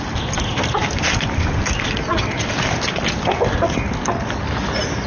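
A brown hen clucking in short, scattered calls.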